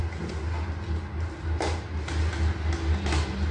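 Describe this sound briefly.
A fork mashing ripe bananas in a plastic container: a few sharp taps of the fork against the plastic, spread apart, over a steady low hum.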